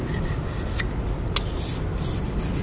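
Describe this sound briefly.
Steel knife blade of a Mora Flex being stroked back and forth across a Fallkniven CC4 ceramic pocket sharpening stone: a continuous scraping rub of steel on ceramic, with an occasional light click.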